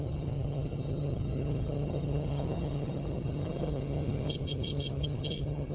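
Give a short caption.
Yamaha R3's parallel-twin engine running steadily at road speed, with road and wind noise.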